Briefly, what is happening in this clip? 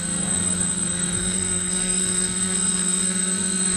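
DJI Flamewheel F450 quadcopter's electric motors and propellers, heard from the camera on board, give a steady hum.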